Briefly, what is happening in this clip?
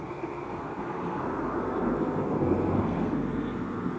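GWR steam railmotor No. 93 pulling away, its exhaust beating in sharp chuffs that quicken steadily as it gathers speed.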